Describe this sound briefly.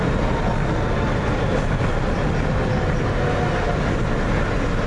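R160B Siemens subway car running through a tunnel, heard from inside the car: a loud, steady rumble of wheels on rail with rushing noise, and a faint whine that slowly shifts in pitch.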